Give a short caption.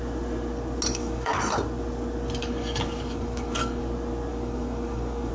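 Stainless-steel percolator being taken apart: scattered sharp metal clinks and clatters as the perforated spreader cover and the basket of spent grounds are lifted out of the pot, in small clusters with pauses between.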